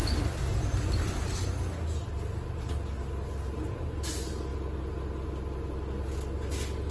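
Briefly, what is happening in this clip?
Cabin sound of a 2013 New Flyer Xcelsior XD40 city bus running on its Cummins ISL9 inline-six diesel and Allison B400R automatic.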